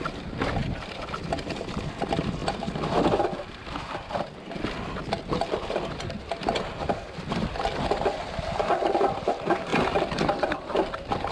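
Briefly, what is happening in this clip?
Mountain bike riding down a rocky, leaf-covered forest trail: tyres rolling over leaves and stones and the bike rattling over the bumps, an uneven noise full of small knocks.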